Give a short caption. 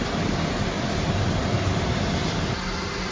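Jet aircraft running on an airport apron, heard in several cuts.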